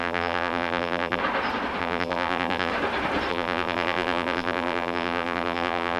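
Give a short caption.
Steam locomotive 60163 Tornado, a three-cylinder Peppercorn A1 Pacific, working hard up a steep climb with a passenger train: a steady, unbroken roar of exhaust and train noise.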